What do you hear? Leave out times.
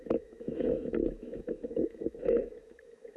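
Muffled underwater noise picked up through a dive camera's housing: the diver's breathing bubbles come and go in irregular spells, broken by sharp knocks of gear against the camera.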